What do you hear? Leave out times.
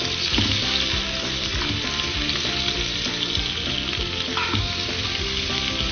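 Beef steak frying in butter in a nonstick pan, with a steady sizzle and spatter.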